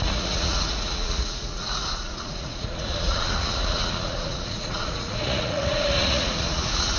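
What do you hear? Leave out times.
Skis carving turns on packed snow.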